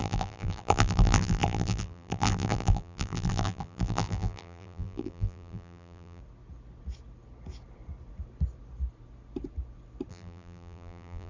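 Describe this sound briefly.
Typing on a computer keyboard in two bursts of rapid keystrokes.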